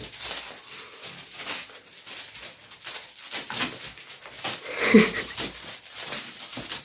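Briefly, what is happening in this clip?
Kittens scrambling and pawing on a fabric armchair: continuous crinkling and rustling with many small taps and knocks.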